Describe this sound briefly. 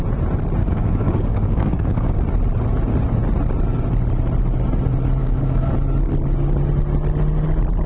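Mid-mounted 2.0-litre turbocharged four-cylinder engine of a 1993 Toyota MR2 Turbo, heard from inside the cabin under hard track driving: revs rise and fall through the corners.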